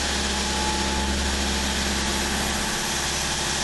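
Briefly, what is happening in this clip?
Toyota 1KD 3.0-litre turbo-diesel running under load on a chassis dyno, faint and muffled.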